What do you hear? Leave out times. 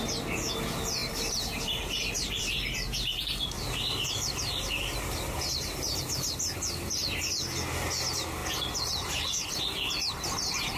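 A dense chorus of caged songbirds, white-eyes among them.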